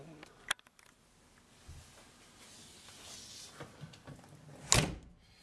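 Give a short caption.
A car door handled as someone gets out of the back of a 1956 Daimler 104.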